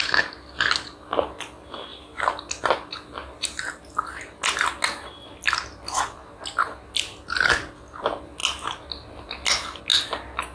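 A person biting and chewing crunchy chocolate close to the microphone: a string of sharp, irregular crunches, two or three a second, loudest about nine and a half seconds in.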